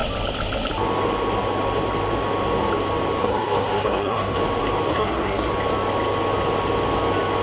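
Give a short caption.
Battered corn fritters sizzling in hot oil in a deep-fry pot: a steady bubbling hiss.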